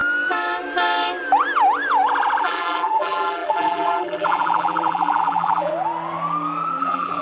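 Ambulance siren running through its tones: a rising wail, several short horn blasts, a fast warble and a rapid pulsing tone, then a long wail that rises and slowly falls away.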